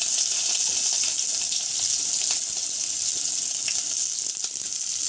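Chopped red onion sizzling in hot oil in a cooking pot: a steady high hiss with fine crackling, the onion frying to be browned for rice.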